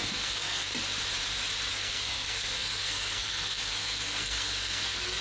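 Steady hiss with a low hum underneath, and a light click about half a second in.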